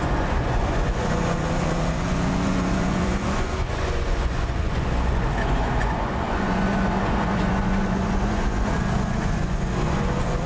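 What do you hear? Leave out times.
Race car engine heard from inside the cockpit at speed on track. The engine note rises in repeated pulls and drops back as the car brakes and shifts, over steady loud wind and road noise.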